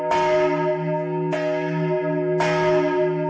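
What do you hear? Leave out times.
Large E-flat church bell (the parish's biggest, recast by Capanni in 1952) swung high by hand on its rope and wheel.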